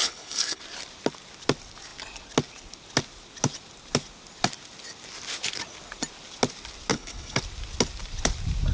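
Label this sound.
digging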